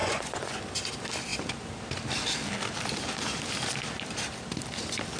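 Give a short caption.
Gym chalk blocks being crushed by hand and the broken chunks and powder raked through: irregular soft crunches and sharp crackles of crumbling chalk.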